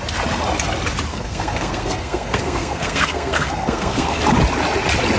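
Small waves lapping and washing up on a sandy beach, with a few light footsteps of children's sandals on rock and sand.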